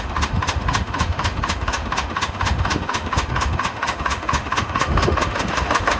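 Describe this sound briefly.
Vladimir T-25 tractor's air-cooled two-cylinder diesel running, heavy and low while the tractor moves with its loaded carrier box.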